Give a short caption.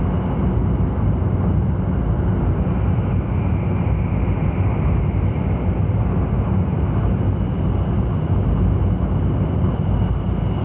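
Interior running noise of a Taiwan High Speed Rail 700T trainset at speed, heard from inside a passenger car: a steady deep rumble with a faint high whine that comes and goes.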